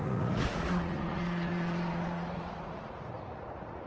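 A 6.7 Power Stroke V8 turbodiesel truck fitted with a retrofit 2015-style turbo, running as the truck drives: a steady engine drone that eases off a little about three seconds in. A short hiss comes under a second in.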